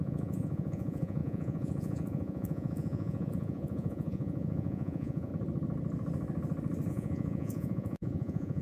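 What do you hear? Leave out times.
An engine running steadily, a low even drone, broken by three brief dropouts in the audio.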